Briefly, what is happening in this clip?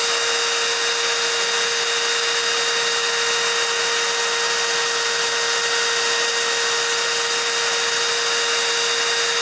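Electric drill spun up to high speed, running steadily with a constant whine, turning a chucked engine valve while its stem is polished with worn emery cloth.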